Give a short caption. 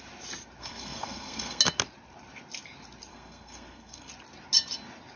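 Eating at a table: scattered clinks and taps on a bowl as food is picked from it by hand, with a couple of brief hissy sounds.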